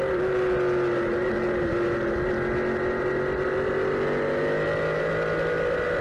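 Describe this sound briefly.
Yamaha YZF-R1M's crossplane inline-four engine heard from on board at track speed: the engine note drops off.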